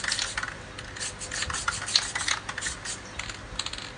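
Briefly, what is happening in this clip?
Aerosol spray paint can sprayed in many quick, short bursts, grouped in runs with brief pauses between them, as paint is misted through a paper stencil.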